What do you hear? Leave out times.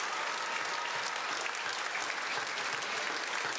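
A large audience applauding: many hands clapping steadily, with scattered voices in the crowd.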